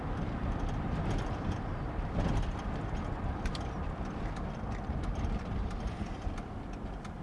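Steady road and engine noise heard inside the cab of a tow vehicle moving at street speed with a travel trailer behind it: a low rumble with a few light clicks.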